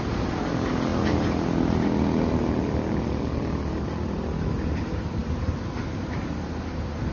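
Road traffic: a heavy truck's engine passing, loudest about one and a half seconds in, over the hiss of tyres on the wet road.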